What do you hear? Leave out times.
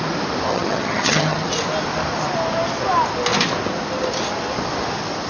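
Spades and forks digging garden soil.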